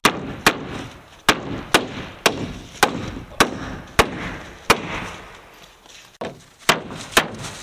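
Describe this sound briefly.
Claw hammer driving nails into wood siding panels.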